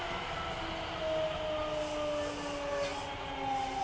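Osaka Municipal Subway 66 series train running, its Hitachi-designed Mitsubishi GTO VVVF inverter whining over the rumble of the car. The whine slides down in pitch, then jumps back up about a second in and again near the end.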